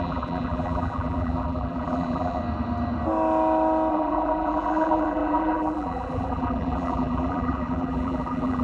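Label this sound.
model train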